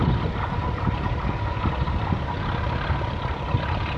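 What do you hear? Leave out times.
Diesel-hauled passenger train moving away along the track: the locomotive's engine runs under load with the steady rumble of the wheels on the rails.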